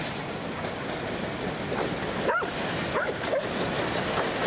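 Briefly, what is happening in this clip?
Steam-hauled passenger train headed by locomotive W934 running past close by: the rolling noise of locomotive and carriages on the rails swells as the train goes by and eases a little as it draws away.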